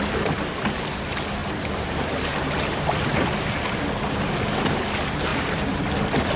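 Canal water lapping and splashing around a moving gondola, with wind buffeting the microphone and a steady low motor hum underneath.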